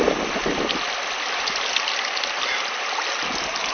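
Shallow river water running over stones: a steady rushing hiss, with a low rumble in the first second that drops away.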